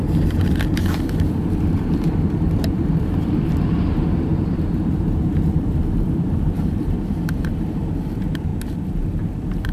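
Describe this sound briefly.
Car interior road noise while driving: a steady low rumble of engine and tyres, with a few brief rattling clicks scattered through.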